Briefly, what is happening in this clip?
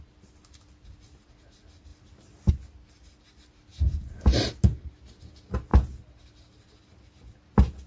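Soft, scattered taps of a small round ink applicator dabbing distress ink onto the edges of a card panel and the ink pad.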